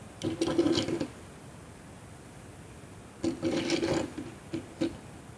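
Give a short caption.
Small die-cast metal toy boat being handled and shifted on a wooden tabletop.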